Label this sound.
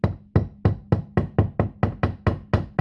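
hammer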